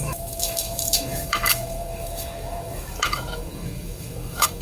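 Knife slicing boiled sweet potato, the blade clicking sharply against the bowl as each slice goes through, a handful of times at uneven intervals.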